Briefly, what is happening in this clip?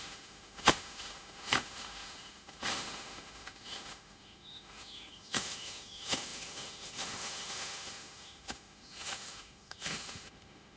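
Wood being chopped with a blade.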